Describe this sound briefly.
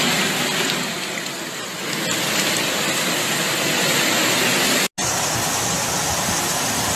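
Muddy floodwater rushing through streets, a steady noisy torrent, heard in three separate recordings broken by two brief cuts.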